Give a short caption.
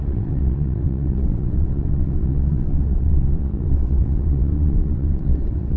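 A car driving on a snow-packed, icy road, heard from inside the cabin: a steady low engine and tyre rumble.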